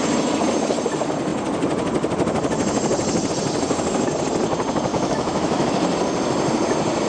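Helicopter in flight, its rotor and engine making a loud, steady noise with a fine, even flutter.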